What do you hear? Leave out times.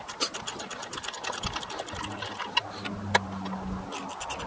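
Ratchet wrench with a 10 mm socket clicking in fast runs as it backs off the nut holding a zinc anode.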